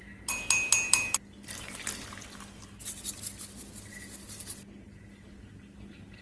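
A bamboo matcha scoop clinks about five times in quick succession against a ceramic bowl. Then a bamboo whisk brushes briskly in the bowl as matcha powder is whisked with hot water. A brief rush of pouring comes near the end.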